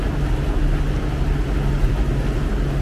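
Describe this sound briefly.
Motorboat engine running steadily at cruising speed, a constant low drone.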